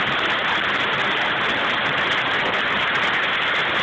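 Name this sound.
firecrackers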